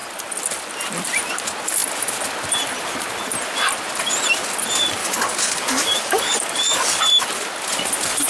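Coonhounds at the foot of a tree with a treed raccoon, whining in short high squeaks while they scuffle and scratch in the brush and snow.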